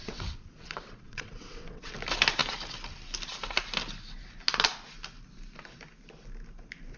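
Cardboard toy packaging being pulled, torn and crinkled by hand, an irregular run of crackles and rips with the sharpest ones about two and four and a half seconds in.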